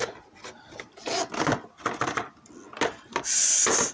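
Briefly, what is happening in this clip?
Handling noise from a cardboard light-bulb box and other boxes being moved and rubbed about, with scattered knocks and clicks.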